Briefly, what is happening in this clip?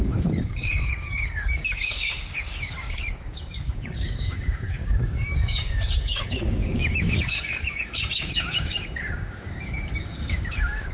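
A flock of galahs calling: many short, high chirping calls overlapping throughout.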